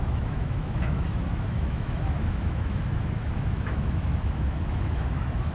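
Steady rumble of road traffic with a faint click or two and a brief high thin squeak near the end.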